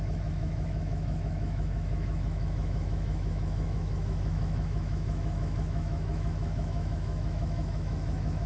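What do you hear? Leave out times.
Pickup truck engine running at a steady low idle while the truck reverses slowly under the load of a boat trailer, heard from inside the cab.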